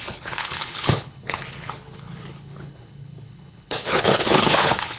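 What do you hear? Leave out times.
Cardboard parcel being handled and opened on bubble wrap: rustling and scraping of cardboard and packing tape.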